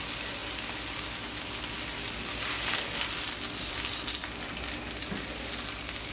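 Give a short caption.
Sous-vide-cooked beef short ribs and chuck sizzling steadily on a hot plancha atop a cooking sheet, with small crackles of fat: the sear that gives the long-cooked meat colour and crispness.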